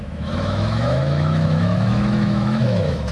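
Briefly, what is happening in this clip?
Off-road vehicle engines revving under load as rock buggies and a lifted mini-truck climb a steep rocky dirt hill.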